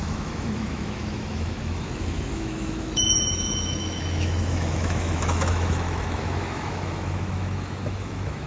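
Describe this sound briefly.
City street traffic.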